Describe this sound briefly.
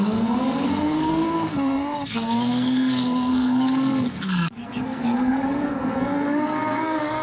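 Drift cars' engines held at high revs, pitch swinging up and down repeatedly as the drivers work the throttle through the slide, over a steady haze of tyre squeal.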